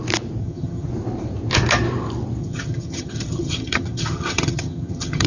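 1987 Alaska 42-inch ceiling fan running with a steady low motor hum, with irregular sharp clicks and ticks over it, the loudest about half a second and one and a half seconds in.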